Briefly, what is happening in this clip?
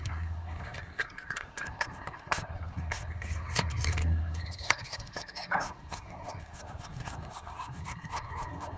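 Machete blade scraping and cutting thin bamboo sticks, with frequent sharp clicks and knocks of blade and bamboo pieces.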